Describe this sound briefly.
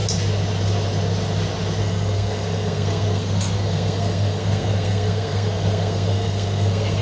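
Steady low electric hum of a running kitchen appliance, with a few faint crinkles of pandan leaves being folded by hand.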